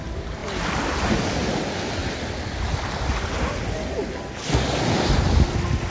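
Small waves washing in the shallows of a lake shore, with wind buffeting the microphone. It grows louder about four and a half seconds in, as a person runs splashing through the shallow water.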